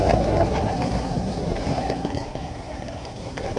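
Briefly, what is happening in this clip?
Skis sliding and scraping over groomed snow.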